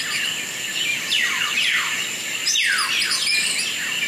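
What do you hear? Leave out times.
Night chorus of frogs.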